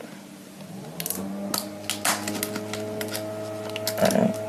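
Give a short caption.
Scissors snipping and clicking as they cut open the seal of a small cardboard knife box, with the box being handled between cuts. There are several sharp separate snaps.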